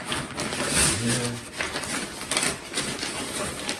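Black nylon fabric of a cover and its stuff sack rustling and crinkling as it is handled and pulled open, with a brief low hum about a second in.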